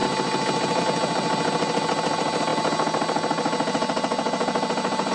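Old Karger lathe driving an 80 mm indexable face mill with only two of its six inserts fitted through a facing cut on a metal block. It is a steady machine run with a rapid fine pulsing and a steady whine. With two inserts the cut is rougher and not as nice as with all six.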